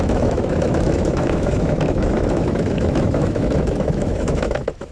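Longboard wheels rolling over a wooden footbridge deck: a loud, steady rumble dotted with many small clicks. It starts abruptly just after the start and stops shortly before the end.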